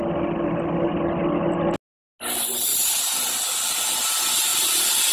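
A screw oil expeller running with a steady machine hum and a couple of light clicks. After a sudden break, there is a steady hiss of air at the valve and hose at the base of the oil filter tank.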